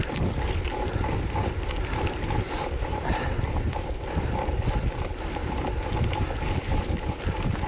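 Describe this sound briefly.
Wind buffeting the microphone of a camera on a bicycle ridden at race speed, over steady tyre and drivetrain noise, with a thin steady whine underneath.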